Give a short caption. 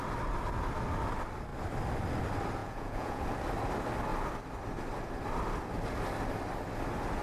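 Royal Enfield Interceptor 650's parallel-twin engine running at riding speed under steady wind noise on the microphone, with a couple of short horn toots in the latter part.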